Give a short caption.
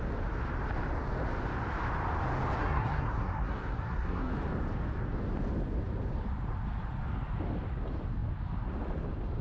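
Wind rumbling on the microphone, with vehicles passing on a road.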